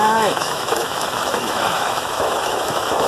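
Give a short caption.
Steady patter of light rain on the canopy overhead.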